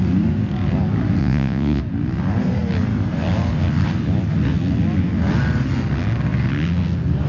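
Motocross race bikes revving hard as riders launch over a big jump, one after another. The engine pitch rises and falls with each bike.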